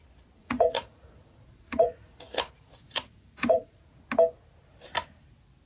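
Touchscreen of a Brother Stellaire Innov-is XE1 embroidery machine giving short key beeps as a stylus taps it, four beeps interleaved with about four sharp taps of the stylus on the screen.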